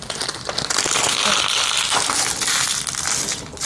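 CD packaging crinkling and rustling as it is unwrapped by hand, with a brief pause near the end.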